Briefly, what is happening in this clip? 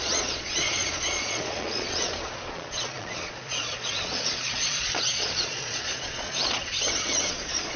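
Electric RC monster truck motor whining, its pitch rising and falling again and again as the truck accelerates and lets off during a freestyle run. A few sharp knocks are mixed in, typical of the truck landing from jumps.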